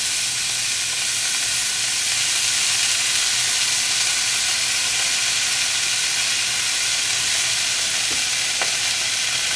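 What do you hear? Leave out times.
Potato wedges and broccoli sizzling in a small cast-iron skillet.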